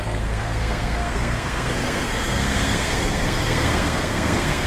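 Street traffic noise: a steady low drone of passing vehicles.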